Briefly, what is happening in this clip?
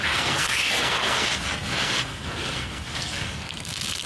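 A newly lit campfire of split elder and damp sticks crackling.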